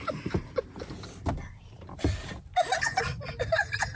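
A girl's voice in short, high-pitched bursts over the last second and a half, after a couple of seconds of faint clicks and rustling.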